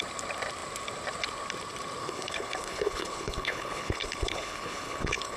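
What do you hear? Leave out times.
Underwater sound over a rocky reef: scattered sharp clicks and crackles at an irregular pace over a steady hum.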